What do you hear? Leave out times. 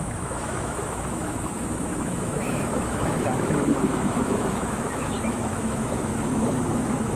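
Seaside ambience: wind buffeting the microphone over sea water lapping at a rocky shore, with a steady high-pitched hiss above it.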